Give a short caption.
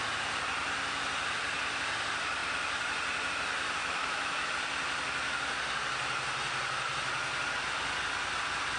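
2006 Harley-Davidson Street Rod's liquid-cooled Revolution V-twin idling just after a start.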